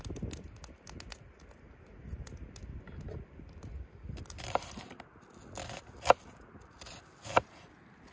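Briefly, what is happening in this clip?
Chef's knife slicing an onion on a wooden cutting board.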